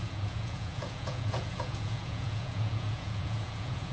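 Steady low mechanical hum, with a few light taps of a spatula against a wok as fried rice is stirred.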